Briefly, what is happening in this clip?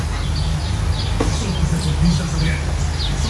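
Small birds chirping repeatedly, short falling notes scattered throughout, over a low steady hum.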